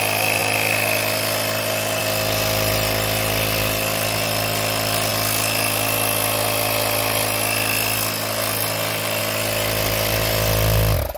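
AIKEZI XMDY-3 portable electric tyre inflator (120 W, 150 PSI mini air compressor) running steadily and loudly at a constant pitch with its air hose free, then cutting off abruptly near the end.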